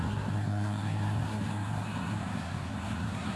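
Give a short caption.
Aviatika ultralight's propeller engine running as it taxis: a loud, steady aircraft-engine rush.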